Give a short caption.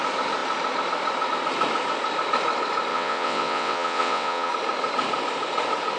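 IVECO 440 PS dump truck's diesel engine idling with a steady, fast clatter, growing gradually fainter.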